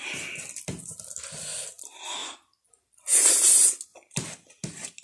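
A person eating noodles by hand close to the microphone: soft chewing, a loud breathy intake of air a little past three seconds in, then a quick run of wet lip smacks.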